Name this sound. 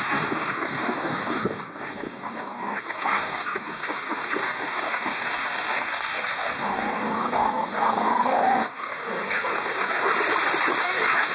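dog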